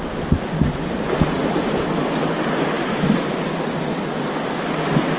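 Steady rushing of wind on the microphone and water against a small boat's hull, with a few short low thumps about half a second in.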